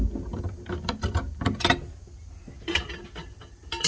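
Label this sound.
ring roller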